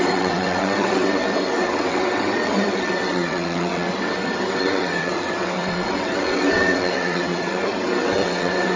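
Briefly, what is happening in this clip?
Oreck upright vacuum cleaner running steadily over shag carpet: a motor hum with a high whine above it, its loudness rising and falling a little as it is pushed back and forth.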